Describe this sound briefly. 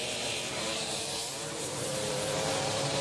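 Small moped engines buzzing as they race past on a dirt track, pitch rising and falling with the throttle.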